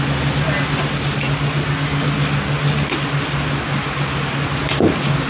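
Scissors snipping monofilament fishing line: a few short, sharp clicks over a steady low hum.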